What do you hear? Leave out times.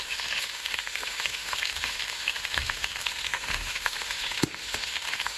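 Hot cooking oil sizzling and frying steadily.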